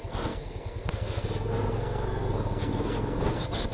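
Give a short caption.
Single-cylinder 250 cc motorcycle engine running.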